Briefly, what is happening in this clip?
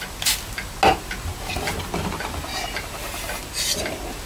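Fingers working wet raw latex rubber free of a ball-shaped form: irregular small clicks and taps with faint rubbing in between.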